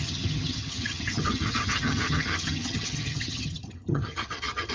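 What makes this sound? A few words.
sharpening stone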